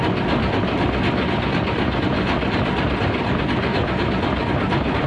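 A boat's engine running steadily, a low, even engine noise with no change in pace.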